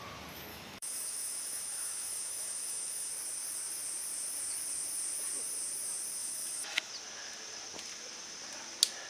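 High-pitched insect chorus, a shrill, evenly pulsing drone that starts suddenly about a second in and cuts off about seven seconds in. A few faint clicks follow near the end.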